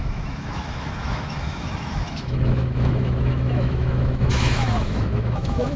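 Dump truck running on a rough landfill track: steady rumbling noise, with a low engine hum setting in about two seconds in. A short, loud hiss of air comes about four seconds in.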